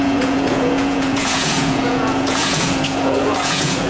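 Wire side lasting machine for shoes cycling under its foot pedal: a steady hum with three short hissing bursts about a second apart as the machine works the side of a shoe.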